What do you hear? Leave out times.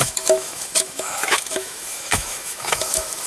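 Knife blade prying and scraping at the lid of a metal WW2 canister tube: irregular sharp clicks and scrapes, some with a brief metallic ring.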